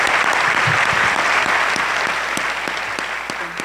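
Audience applauding, the clapping thinning and fading away toward the end.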